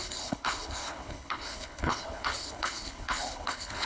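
A run of about eight light, sharp taps or clicks, unevenly spaced at roughly two to three a second.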